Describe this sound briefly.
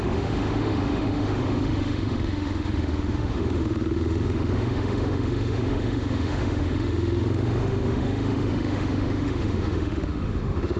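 Enduro motorcycle engine running steadily while riding, its pitch rising and falling a little.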